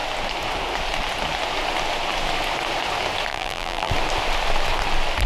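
Steady patter of rain, with scattered drop ticks and a few low thumps near the end.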